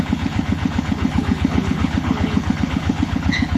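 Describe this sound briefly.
Small stationary engine on a water-well drilling rig running steadily with an even, rapid thumping beat. A few sharp knocks cut through it.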